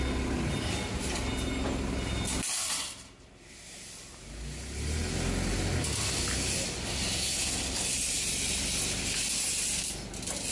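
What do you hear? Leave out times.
A vehicle engine runs with a steady low rumble.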